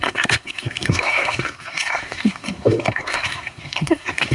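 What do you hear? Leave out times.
Wet gill net being hauled by hand over the side of a small outrigger boat: water dripping and sloshing off the mesh, with many small scattered clicks and knocks as net and floats come aboard.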